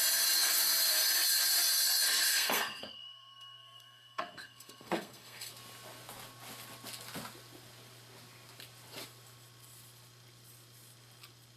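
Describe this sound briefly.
Black+Decker 20V cordless circular saw started in a few short bursts.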